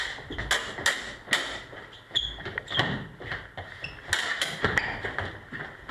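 Steel practice swords clashing in sparring: a rapid, irregular series of blade-on-blade strikes, about a dozen, several leaving a short high metallic ring.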